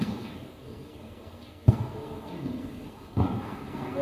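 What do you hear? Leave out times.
A volleyball being struck with feet and heads in a rally.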